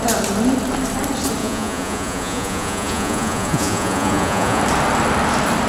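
Water from a courtyard fountain splashing into its stone basin, a steady rush that grows a little louder toward the end, with faint voices of passers-by.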